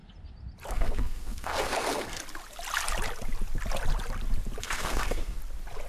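Loud water splashing close to the microphone, in irregular surges, as a swimmer moves through a lake. It starts abruptly about half a second in, after a moment of near silence with a few faint bird chirps.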